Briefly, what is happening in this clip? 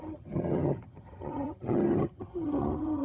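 Rhinoceros calls.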